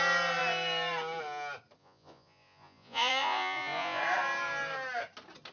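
Sheep bleating: a long, quavering bleat that trails off about two seconds in, then after a short pause a second long, quavering bleat.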